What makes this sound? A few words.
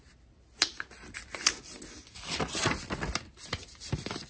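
paper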